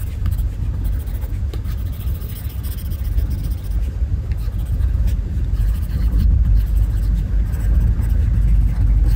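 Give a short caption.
A coloured pencil scratching faintly across paper in short shading strokes, over a steady low hum.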